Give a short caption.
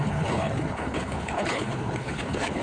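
Boat engine idling with a steady low hum, and scattered sharp knocks and clicks on top.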